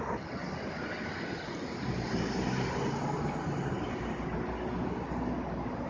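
City street traffic: steady road noise with a motor vehicle's engine running close by.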